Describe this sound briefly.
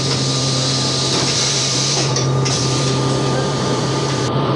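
CNC vertical machining centre running a milling job on its fourth-axis rotary table.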